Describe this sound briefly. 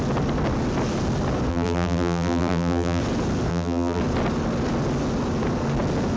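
Cigarette-type offshore speedboat running fast, its engines droning steadily beneath loud wind rushing over the microphone and the hiss of spray from the wake.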